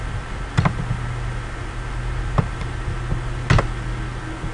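Three short, sharp clicks of a computer mouse, the loudest about three and a half seconds in, over a faint steady low hum.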